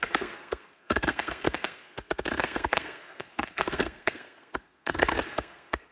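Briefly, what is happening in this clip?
Handheld repeating firework tube firing a rapid string of small pops and cracks, coming in bursts separated by short pauses.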